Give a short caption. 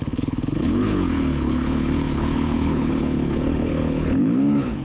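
Enduro dirt bike engine running under way, the throttle opening and closing in repeated rising and falling revs.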